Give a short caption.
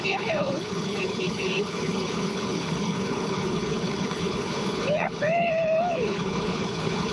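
Steady wind and tyre noise from a road bike coasting downhill, with a few short voice calls and snatches of speech over it.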